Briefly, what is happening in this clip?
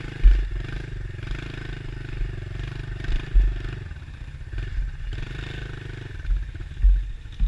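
Dirt bike engine running as it is ridden along a rough trail, the throttle easing off briefly several times and picking up again, with loud low thumps through the ride.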